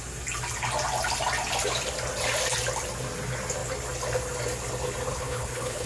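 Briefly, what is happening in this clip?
Bathroom sink tap running while the face is rinsed after a shave.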